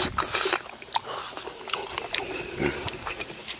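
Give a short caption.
Close-up mouth sounds of a man eating: chewing, biting and slurping food, with small scattered clicks and taps and a few louder bursts of eating noise.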